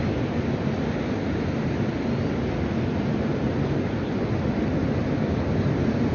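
Ocean surf on a beach with wind buffeting the microphone: a steady, even rushing noise, heaviest in the low end.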